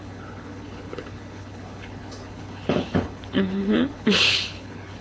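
Woman drinking from a cup over a steady low hum. About three seconds in come a couple of sharp knocks, then a short hummed "mm" and a breathy puff of air.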